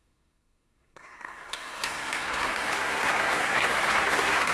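A quiet pause, then a large audience breaks into applause about a second in, many hands clapping and building quickly to a steady loud ovation in a big church.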